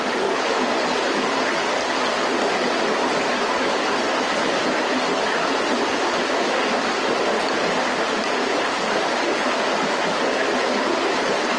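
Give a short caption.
Steady rush of a creek flowing over rocks.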